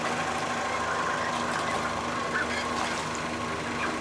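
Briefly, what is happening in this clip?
Young mallard ducks quacking in short, scattered calls over a steady machine hum.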